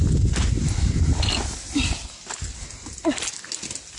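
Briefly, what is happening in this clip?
Short calls from children over the scattered knocks and shuffles of a donkey's hooves on stony ground, with a plastic feed sack rustling as feed is tipped into a metal bowl.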